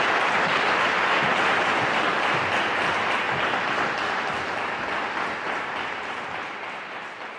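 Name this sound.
audience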